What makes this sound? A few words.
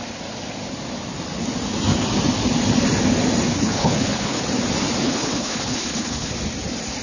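waves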